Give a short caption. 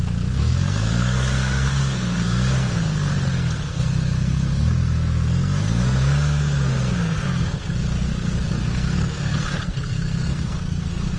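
Land Rover Defender's engine revving up and down several times while stuck in mud.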